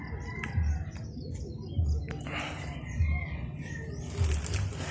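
Small birds chirping in the background, with two bursts of rustling from grass and loose soil as hands dig out a planting hole, one about two seconds in and a longer one near the end.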